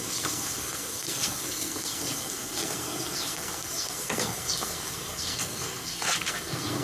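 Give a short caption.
Scattered light clicks and taps as a cardboard box is pushed onto a wire-mesh shelf and handled, over a low steady background.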